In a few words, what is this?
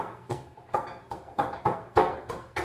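garlic preparation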